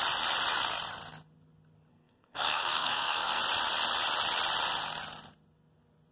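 Hand-held power tool running in two steady spells of about three seconds each, with a short break between them, backing out the 10 mm bolts that hold an internal dampener to the front of the block.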